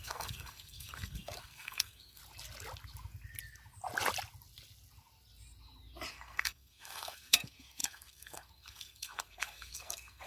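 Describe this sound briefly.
Shallow, muddy pond water splashing and sloshing as someone wades through it and grabs at fish by hand, in many short splashes.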